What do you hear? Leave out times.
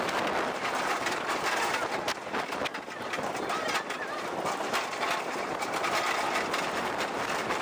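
Arrow Dynamics suspended roller coaster train running at speed along its track: a steady rush of wind on the microphone with the cars rattling and clattering on the rails.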